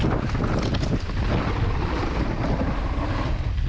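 Mountain bike rolling fast down a dirt and gravel trail: a steady rumble of tyres on loose ground, with many small knocks and rattles from the bike, under heavy wind noise on the microphone.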